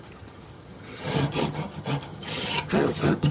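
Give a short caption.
Hand saw cutting through a block of wood in rapid back-and-forth strokes.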